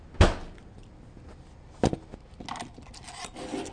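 A loud thump about half a second in and a sharp knock about two seconds in, then a stretch of rustling and crinkling as a plastic-wrapped popsicle is handled before being opened.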